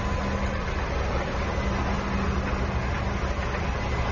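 CDS6266B universal lathe running under power with its chuck spinning: a steady mechanical drone with a constant hum.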